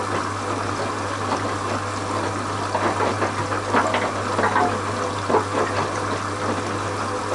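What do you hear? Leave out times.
Candy RapidO front-loading washing machine tumbling its drum during the first rinse. Water sloshes and splashes at irregular intervals as the wet laundry is lifted and dropped, over a steady low hum.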